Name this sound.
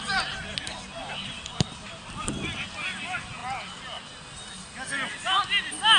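whistle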